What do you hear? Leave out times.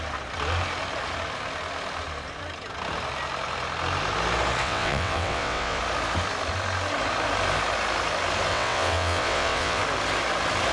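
Engine of a modified off-road 4x4 running at low speed as the vehicle crawls over a tyre track and up a sandy bank.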